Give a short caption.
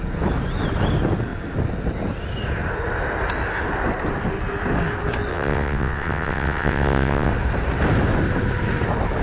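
Wind buffeting a handlebar-mounted action camera's microphone on a moving electric mountain bike, with the rumble of tyres rolling on the path. Faint steady whining tones come and go over the noise.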